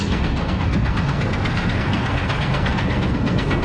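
Riding in a spinning roller coaster car: a loud, steady rumble and rush of the wheels running along the steel track, with a rapid, even clatter running through it. It cuts off suddenly at the end.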